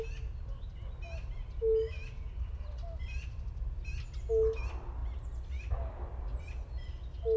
Kormoranów, Siemianowice Śląskie - toads, shots, runners, drone
sitting at the edge of a shallow pond, listening to the fire-bellied toads calling, distant announcements of a short marathon, a bit later the runners passing by, a drone appears, shots all the time
(Sony PCM D50, DPA4060)